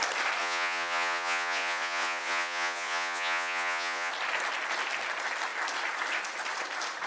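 Lecture-hall audience applauding steadily: many people clapping at once, thinning slightly toward the end.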